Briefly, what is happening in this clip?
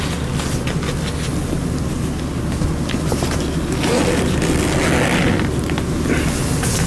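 Cats moving on carpet around a fabric mesh pet carrier: scattered light clicks, scrapes and rustles of paws against the fabric.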